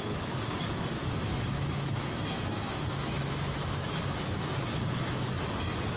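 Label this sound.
rain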